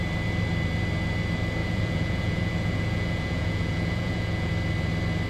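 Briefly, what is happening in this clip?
Steady helicopter engine and rotor noise with a constant high whine over a deep hum.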